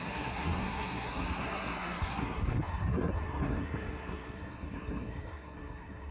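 A city transit bus passes close by through slushy snow, its engine and tyre noise dying away about two and a half seconds in. Gusts of wind then buffet the microphone, with quieter traffic noise after.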